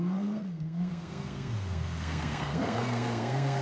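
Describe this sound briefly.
Rally cars passing one after another on a gravel stage, their engines revving hard, rising and falling in pitch through gear changes and lifts. The sound drops away briefly between cars.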